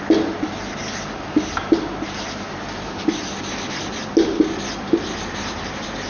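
Marker pen writing on a whiteboard: faint, scattered short taps and strokes of the tip against the board as words are written.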